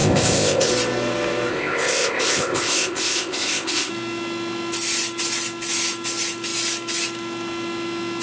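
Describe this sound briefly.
Spray paint hissing in short, quick bursts, in runs of about four to seven with brief pauses between, over the steady hum of a spray booth's exhaust fan.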